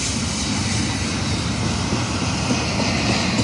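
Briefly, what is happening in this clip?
BNSF double-stack intermodal freight train passing close by on curved track.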